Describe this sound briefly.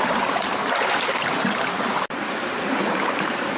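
Flowing water in a stream, a steady rushing, with a few short sharp sounds over it.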